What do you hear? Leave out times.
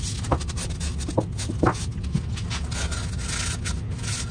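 A rag rubbing wood stain onto a carved wooden board in patches of soft hiss, with the drop cloth rustling and scattered small knocks, all over a steady low hum.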